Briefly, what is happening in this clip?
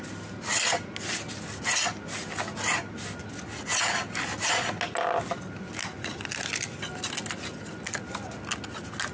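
Wooden marking gauge's steel point drawn along a thin strip of wood in repeated scraping strokes, scoring it to cut it through.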